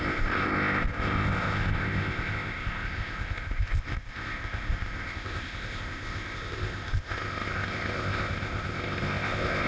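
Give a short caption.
Off-road dirt bike engine being ridden hard, its pitch rising and falling with the throttle and dropping briefly a few times as the throttle is shut or a gear changes, heard close up from on board.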